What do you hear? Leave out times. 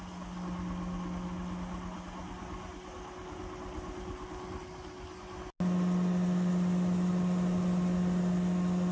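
George White steam engine running, belted to a Waterous circular sawmill, the machinery giving a steady hum.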